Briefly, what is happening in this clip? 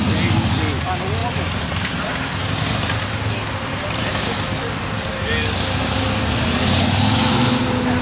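Street traffic.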